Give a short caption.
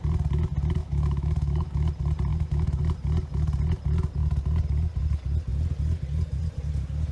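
BMW N54 twin-turbo straight-six idling very roughly at the exhaust, a lumpy, uneven idle that shakes the car. The owner hopes to cure it by cleaning dirty VANOS actuators.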